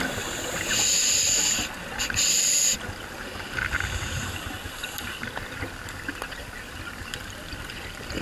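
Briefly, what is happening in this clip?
Scuba diver breathing through a regulator underwater.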